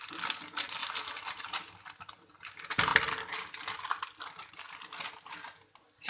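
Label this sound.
frying oil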